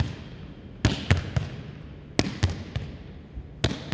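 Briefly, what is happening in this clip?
Volleyball drill against a wall, kept going without a catch: the palm slaps the volleyball and the ball rebounds off the floor and the wall.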